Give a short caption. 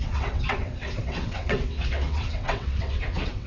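1930s Kienzle 'Round Top' German grandfather clock's pendulum movement ticking steadily and faintly.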